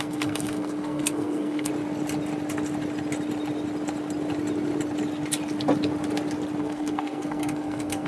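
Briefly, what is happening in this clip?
Close-up eating sounds: wet chewing and lip-smacks as roast chicken is eaten by hand, scattered sharp clicks.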